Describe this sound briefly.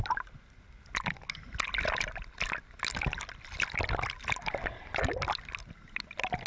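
Water splashing and gurgling around a camera carried by a snorkeler swimming at the surface, dipping in and out of the water, with irregular splashes all the way through.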